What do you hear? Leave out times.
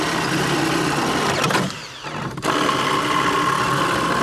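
Battery-powered Ryobi electric chainsaw sawing through wooden pallet boards in four runs of the trigger.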